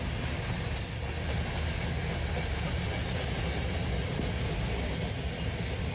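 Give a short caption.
Freight train of covered hopper cars rolling past.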